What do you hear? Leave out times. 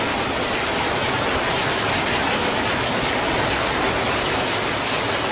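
Heavy rain falling steadily: a downpour's even hiss with no single drops or thunder standing out.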